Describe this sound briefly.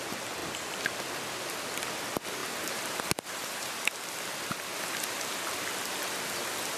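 Heavy rain pouring down steadily, with scattered sharp ticks of drops landing close by.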